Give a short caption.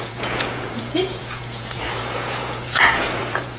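Knife chopping radishes on a wooden cutting board.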